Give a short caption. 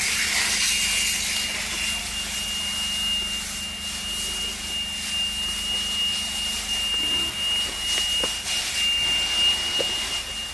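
A steady rushing noise with a continuous high-pitched tone held over it, amid a burnt-out building still being worked by firefighters.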